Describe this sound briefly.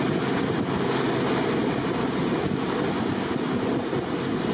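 Wake and hull spray rushing past a glass-bottom tour boat under way, with wind buffeting the microphone.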